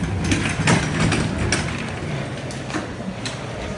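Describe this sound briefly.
Irregular clatter and knocks of luggage being moved, with a low rumble that fits a wheeled case rolling over a hard floor.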